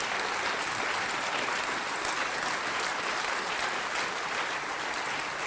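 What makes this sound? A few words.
audience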